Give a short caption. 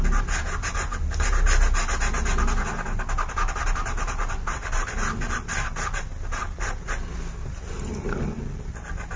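Black pastel pencil scratching and rubbing across textured pastel paper in quick, repeated short strokes, shading in a solid dark area.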